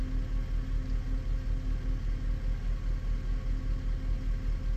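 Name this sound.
machine hum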